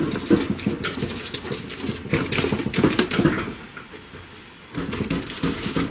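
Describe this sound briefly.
Stiff bristle brush dabbing and scrubbing oil paint onto primed paper: a rapid run of short, scratchy taps with a few brief pauses.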